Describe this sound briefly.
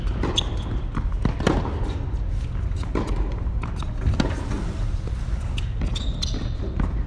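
Tennis rally in a large indoor court hall.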